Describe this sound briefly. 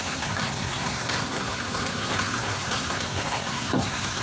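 Marinated chicken pieces frying in hot oil in a pan: a steady sizzle with light crackle as the chicken browns.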